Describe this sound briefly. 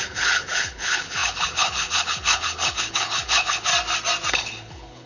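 Hand hacksaw cutting through a metal intake pipe in quick, even back-and-forth strokes.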